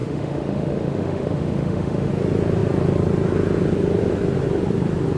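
A motor vehicle's engine hum that swells about halfway through and eases off near the end.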